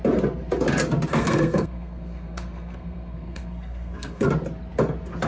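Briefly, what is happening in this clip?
Groceries and plastic containers being set down and shuffled on the shelves of an open refrigerator: scattered knocks, clunks and plastic rustling, over a steady low hum.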